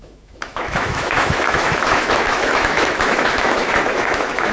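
Audience applauding, dense clapping that starts about half a second in and keeps up at an even level.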